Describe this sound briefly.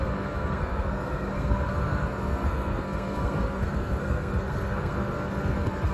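Speedboat engine running steadily at speed, a loud continuous drone mixed with water rushing past the hull.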